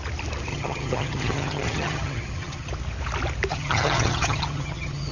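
Water splashing and sloshing as a hooked animal thrashes at the surface against a fishing line, with one longer splash about three and a half seconds in. Wind rumbles on the microphone.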